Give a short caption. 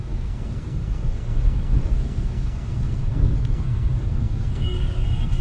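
A car driving on wet city streets, heard from inside the cabin: a steady low rumble of engine and road noise.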